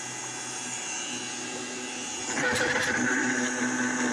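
Countertop blender motor running, pureeing thick roasted butternut squash soup. It gets clearly louder about two and a half seconds in, then winds down right at the end.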